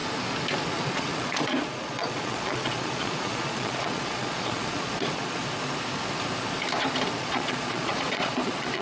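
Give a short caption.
Irregular light metallic taps and clicks of hand work on the rusted sheet metal of a fender's wheel well, over a steady background hum.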